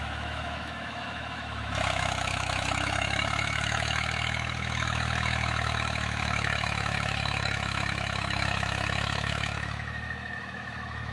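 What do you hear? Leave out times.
Eicher tractor's diesel engine running steadily under load as it works through deep paddy-field mud, its note easing off briefly several times.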